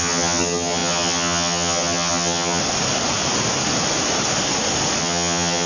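Swollen, muddy river water rushing over rapids: a steady hiss of white water.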